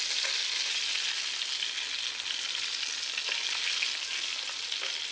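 Flour-battered chicken pieces deep-frying in hot oil: a steady sizzling hiss with light crackling.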